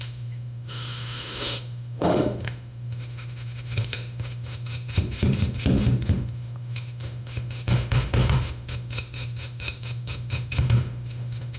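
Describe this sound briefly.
Nylon-bristle bore brush scrubbing the flash hider at an AR-15's muzzle, in bouts of quick scratchy strokes with small clicks and pauses between them, loosening carbon buildup.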